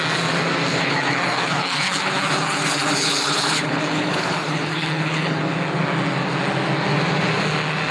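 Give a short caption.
Four-cylinder stock race cars running on an oval track.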